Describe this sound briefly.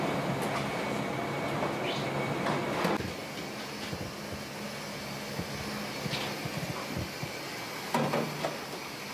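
Kitchen work noise: a steady rushing sound with scattered light clicks and knocks.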